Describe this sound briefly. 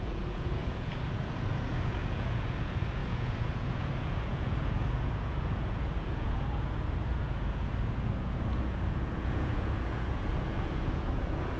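A motor scooter being ridden: steady engine and road noise with a heavy low rumble.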